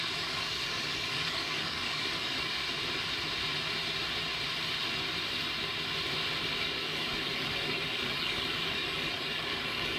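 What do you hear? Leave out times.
Tropic Bengal BF1 red hand flare burning with a steady, loud rushing hiss.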